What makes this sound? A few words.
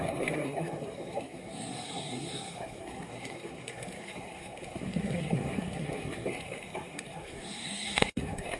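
scuba regulator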